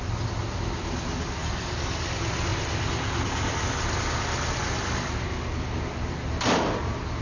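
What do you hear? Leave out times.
A 1955 Chevrolet 210's 383 stroker small-block V8 idling steadily: a smooth, even idle. Over it come sharp thumps of the car's panels being shut.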